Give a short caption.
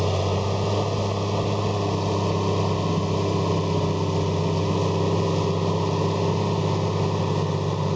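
New Holland TM155 tractor's six-cylinder diesel engine running steadily under load while pulling a five-furrow plough through stubble.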